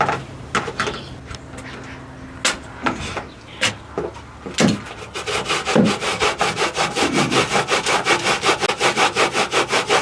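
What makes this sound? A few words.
cleaver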